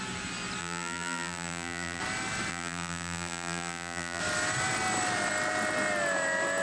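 Electric motor and propeller of an RC Flex Innovations RV8 model plane at low throttle while taxiing on grass: a steady whine whose pitch wavers up and down and sags in the second half, growing louder as the plane comes closer.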